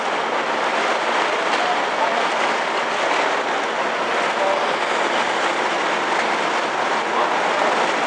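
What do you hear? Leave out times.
Steady rushing noise aboard the car ferry Kuniga under way, the ship's running noise blended with water noise in an even, unbroken hiss.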